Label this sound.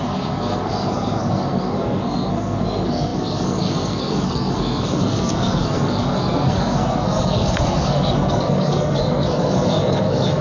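cat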